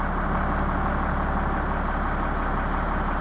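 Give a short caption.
Diesel engine of a 2006 Freightliner M2 rollback truck running steadily while the hydraulic rollback bed is brought down from its tilt to level, with a few light clicks along the way.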